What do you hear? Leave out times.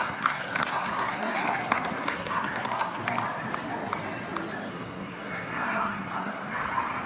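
Crowd chatter in a dog show hall.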